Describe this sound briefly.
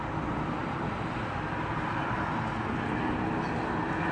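Steady rush of distant road traffic, with no single event standing out.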